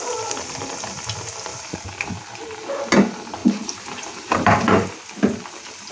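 Potato slices in gram-flour batter deep-frying in hot oil in a steel kadai: a steady crackling sizzle. A few sharp knocks come through it around the middle, the loudest two about four and a half seconds in.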